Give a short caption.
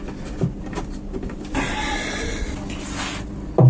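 Hands handling small wooden pieces and screws on a workbench.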